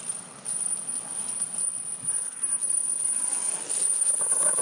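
Heavy steel chains dragged along a concrete sidewalk: a steady metallic scraping and rattling with a high hiss. It holds level for several seconds.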